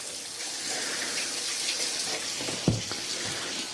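Water pouring steadily into an empty worm farm septic tank as it is filled, growing slightly louder in the first second. A single knock about three seconds in.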